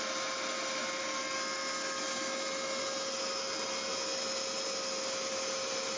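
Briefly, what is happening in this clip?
Leaf blower running steadily with a high motor whine, blowing air through a diesel heater's exhaust heat exchanger.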